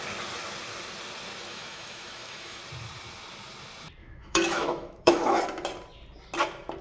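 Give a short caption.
Tomato paste hissing as it is poured into hot oil in a metal kadhai.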